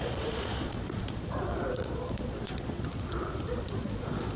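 Wood campfire crackling faintly, with scattered sharp pops at irregular intervals and one louder pop a little past halfway.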